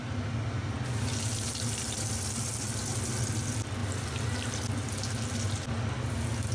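Breadcrumb-coated potato chops (aloo chop) frying in hot oil in a wok: a steady sizzle that grows suddenly louder about half a second in, over a low steady hum.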